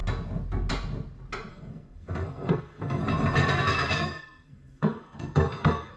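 Steel radiator key knocking and clinking against cast iron radiator sections as it is handled and worked, with a longer scrape about two and a half seconds in.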